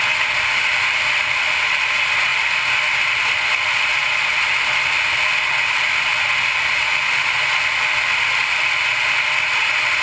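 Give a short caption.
2012 Mercedes-Benz C250 Coupe driving at steady speed: continuous, even tyre and wind noise with no change in pace.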